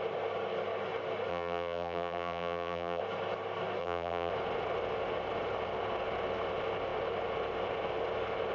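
An electric motor running steadily with a constant hum; about three and a half seconds in, a low rumble joins it.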